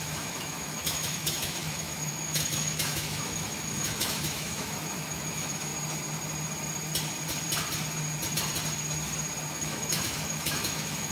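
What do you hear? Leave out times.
TPU membrane laminating machine running: a steady hum from its geared drive motors and rollers.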